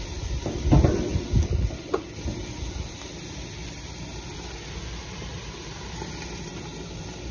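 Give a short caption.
Asparagus sizzling on a Blackstone flat-top griddle, a steady hiss, with a few sharp clicks and knocks as a spoon taps the food and the griddle.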